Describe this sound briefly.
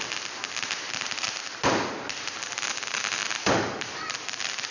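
Firecrackers going off.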